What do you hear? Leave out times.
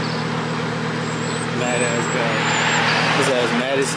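Lamborghini Huracán's V10 idling steadily while other traffic swells past and fades several times.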